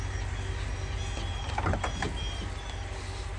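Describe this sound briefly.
Ram 5500's 6.4-liter Hemi V8 idling with a steady low rumble.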